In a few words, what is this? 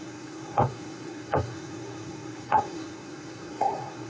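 input device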